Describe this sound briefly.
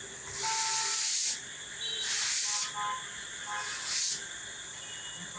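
Blackboard duster rubbing across a chalkboard in three hissing strokes.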